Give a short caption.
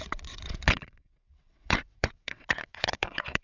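Close handling noise: clothing, hands and grass rustling and scraping right at the microphone, with many sharp crackles, as an angler crouches over a trout on the grass and works a cloth tape measure.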